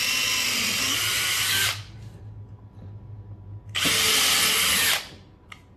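Small cordless drill pre-drilling screw holes through a plastic crate wall, in two steady runs: one of about two and a half seconds from the start, then a shorter one of about a second past the middle.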